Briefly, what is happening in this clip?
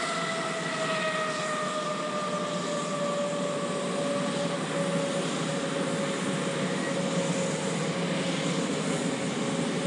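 Spey turbofan engine being turned over by its starter after shutdown to blow out a fire burning in its jet pipe.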